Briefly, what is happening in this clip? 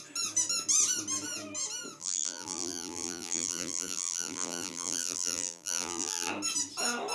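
Pet dog howling and whining in wavering, drawn-out cries, with many rapid high-pitched squeaks.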